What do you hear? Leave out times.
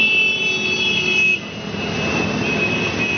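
A parade of motorcycles, scooters and cars passing on the road, engines running, with long steady horn tones sounding over them for much of the time.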